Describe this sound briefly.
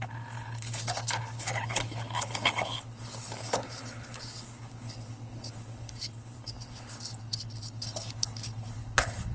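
Small rustles, scratches and clicks of hands wrapping PTFE thread seal tape around a water heater's threaded pipe nipple and handling the plastic tape spool.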